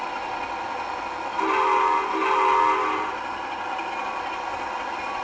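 Locomotive engine idling steadily, sounding its horn in two blasts about one and a half seconds in, the second a little longer.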